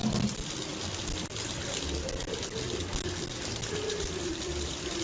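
Kitchen faucet running a thin, steady stream of water into a sink, a continuous splashing hiss.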